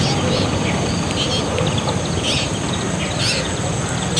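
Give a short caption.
Outdoor ambience: scattered short bird chirps over a steady high insect buzz and a low rumble.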